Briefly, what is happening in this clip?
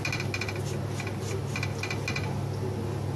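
Quick runs of light clinks from a utensil knocking against a ceramic bowl of pizza sauce, in three bursts.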